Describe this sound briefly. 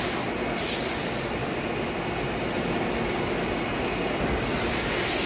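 Steady machinery hum from a powered-up CNC turning center and the shop around it, with a couple of faint steady tones in it. Short hissing bursts break in several times.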